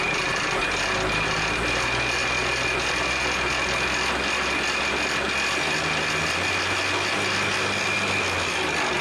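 ARBOS tractor engine running steadily and driving a rotary tiller through the PTO shaft, with a constant high whine over the engine sound.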